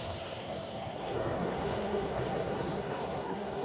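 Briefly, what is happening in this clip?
Compressed-air vacuum excavator running: a loud rushing hiss of air and suction over the steady drone of an engine.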